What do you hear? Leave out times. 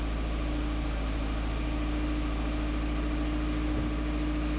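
A few sharp knocks.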